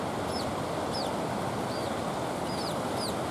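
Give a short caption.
Scaly-breasted munias calling.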